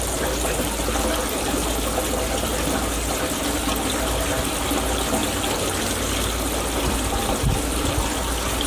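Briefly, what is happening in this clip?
Steady rushing, trickling noise like running water.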